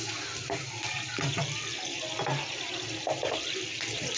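Whole spices frying in a little oil in a metal kadai, a faint sizzle, while a wooden spatula stirs them, knocking and scraping against the pan about half a dozen times.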